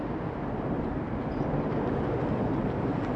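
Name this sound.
jet aircraft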